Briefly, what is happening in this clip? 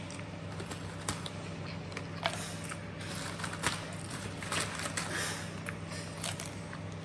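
Close-up eating sounds: chewing and crunching of crispy chips, with scattered sharp clicks.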